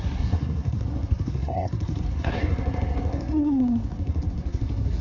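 ATV engines idling with a steady, rapid low pulse. A brief, louder falling tone about three and a half seconds in.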